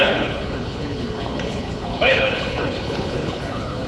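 Two short, indistinct calls from a person's voice, one at the start and one about two seconds in, over steady background chatter in a gym hall.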